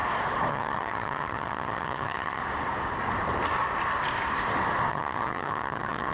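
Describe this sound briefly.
Steady background hum of an indoor ice hockey arena, with a few faint, distant knocks from play at the far end of the rink.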